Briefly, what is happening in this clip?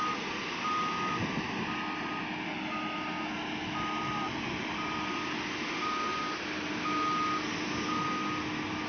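Diesel engine of a Gradall truck-mounted excavator running close by.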